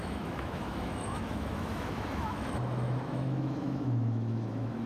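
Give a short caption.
City street traffic: car engines running and vehicles passing.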